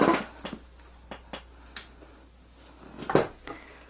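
Rustling movement as a person turns and reaches aside, then a few light clicks, among them a room light switch being flipped off. There is another short rustle a little after three seconds in.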